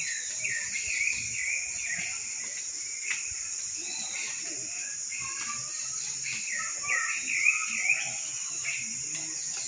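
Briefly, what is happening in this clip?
Outdoor nature sounds: a steady, high-pitched insect drone, with repeated short bird chirps throughout.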